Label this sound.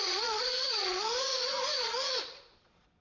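die grinder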